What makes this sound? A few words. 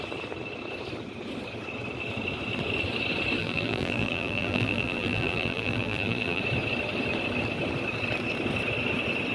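engine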